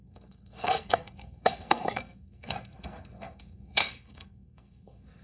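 Handling noise: a few light clicks and knocks with soft rustling in between, the sharpest click about three and a half seconds in.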